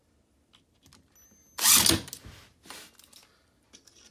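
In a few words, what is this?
power drill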